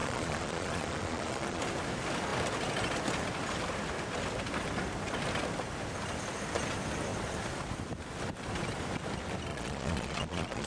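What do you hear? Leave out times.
Wind buffeting the microphone while moving along a gravel road, over a steady rumble from the loose gravel surface.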